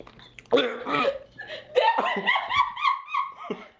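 A man's voice: a loud hoarse cry about half a second in, then a fast run of short, high-pitched laughing sounds.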